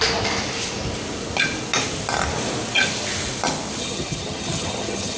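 Freshly grated coconut dry-roasting in a hot kadai with a steady sizzle as its moisture cooks off. A steel spoon stirs it and strikes the pan in several sharp, ringing clinks.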